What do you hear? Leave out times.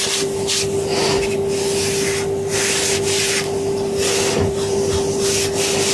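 Sponge pad rubbing a wood finish into a wooden panel in quick back-and-forth strokes, faint, over a steady low hum.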